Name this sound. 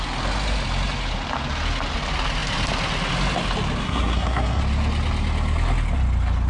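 rumble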